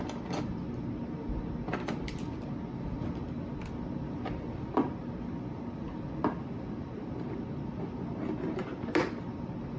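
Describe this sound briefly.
Scattered clicks and knocks of small hard objects and a hard plastic case being handled and set down.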